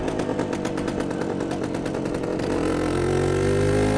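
1974 Suzuki RV125's single-cylinder two-stroke engine on the move. It drops off the throttle at the start into an uneven popping run. From about two and a half seconds in it picks up again with a rising note, then falls off again at the end.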